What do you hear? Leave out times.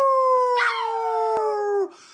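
A Maltese dog howling: a long run of drawn-out howls, each starting high and sliding down in pitch.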